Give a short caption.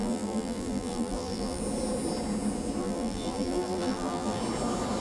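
Restaurant kitchen during service.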